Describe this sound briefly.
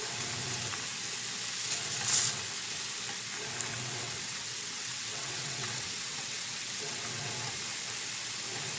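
Water at a rolling boil in a stainless steel pot, bubbling steadily, while metal tongs stir and lift noodles. The tongs give off sharp clicks and scrapes against the pot at irregular moments.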